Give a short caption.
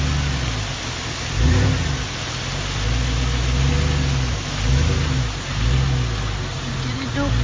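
GMC Denali SUV's engine running as it drives slowly up on a gravel road, its low rumble swelling and easing several times.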